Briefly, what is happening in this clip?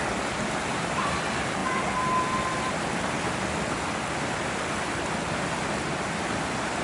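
A steady, even rushing noise, like running water.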